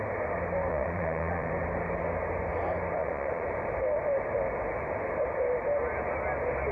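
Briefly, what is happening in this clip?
Yaesu FT-817 receiver audio while tuning across the 20-metre amateur band in upper sideband: steady band hiss with mistuned single-sideband voices whose pitch shifts in steps as the dial moves.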